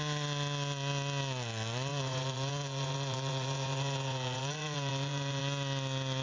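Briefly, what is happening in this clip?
Ported Husqvarna 394XP two-stroke chainsaw cutting through a dry, seasoned lodgepole pine log at high revs, its engine note dipping briefly now and then as the chain bites.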